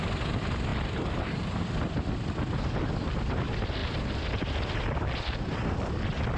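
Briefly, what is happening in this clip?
Engine of a Sodi RT8 rental kart, a 390 cc single-cylinder four-stroke, running steadily and loudly as the kart laps, heard from a camera mounted on the kart.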